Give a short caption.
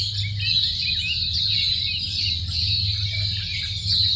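A dense chorus of many birds chirping and singing, over a low steady hum.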